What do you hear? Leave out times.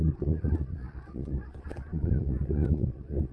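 A large flock of snow geese calling in flight overhead: many birds at once in a continuous, overlapping high-pitched chatter of calls. Gusts of wind noise come and go underneath.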